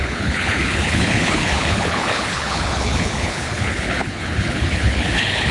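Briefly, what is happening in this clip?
Surf washing onto a beach, two waves surging in.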